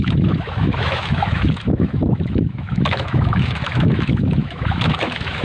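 Wind buffeting the microphone in irregular gusts over sea water washing against the boat, with the rustle of a fishing net being hauled in by hand over the side.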